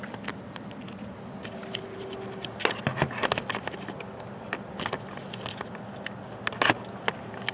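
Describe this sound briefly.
Handling noise on a handheld camera.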